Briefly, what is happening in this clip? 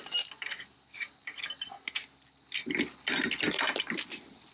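Ratchet wrench and socket clicking and clinking on steel as bolts are backed off a pulverizer's roller bearing bracket.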